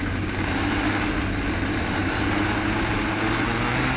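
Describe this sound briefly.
Onboard sound of a cadet racing kart's small engine at race speed, its pitch rising and falling as it accelerates and lifts off through the corners.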